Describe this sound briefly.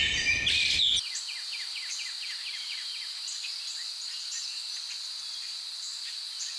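Nature ambience of many wild birds chirping and calling.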